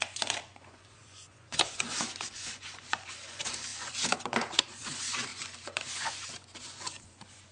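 Plastic packaging crinkling and a cardboard box rustling as items are handled and pulled out of it, in uneven crackles and scrapes, busiest in the middle. A faint steady low hum runs underneath.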